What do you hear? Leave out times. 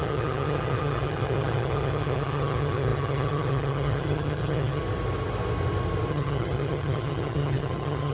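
Inside the cabin of an Opel Rocks-e electric microcar on the move.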